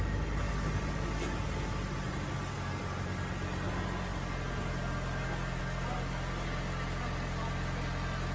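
Tram's diesel engine running steadily with a low hum, heard from on board the tram.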